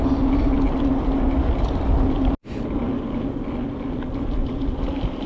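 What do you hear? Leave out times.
Heavy bicycle's tyres rolling on the road with a steady low drone, over rumbling wind on the microphone. The drone is the sound of a bike that does not roll easily.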